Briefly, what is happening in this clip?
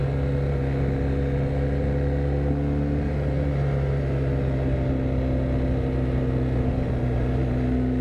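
BMW R1250GS Adventure's boxer-twin engine running on the move.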